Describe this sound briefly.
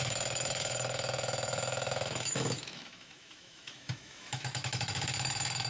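Milwaukee MX Fuel cordless breaker, a battery-powered jackhammer, hammering into concrete slabs with rapid, steady blows.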